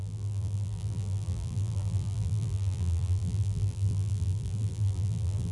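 A steady low drone with a faint hiss over it, slowly getting louder.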